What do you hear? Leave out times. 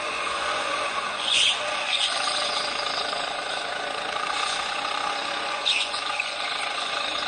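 A racing go-kart's motor running steadily at race pace, heard from onboard.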